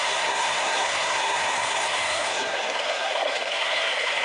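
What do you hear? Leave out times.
A drill press running with its bit cutting into a crankshaft counterweight, removing metal to correct the balance.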